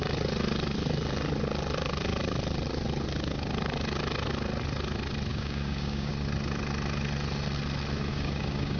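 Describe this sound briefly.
Helicopter rotor and turbine engines running loudly and steadily as it comes in to land.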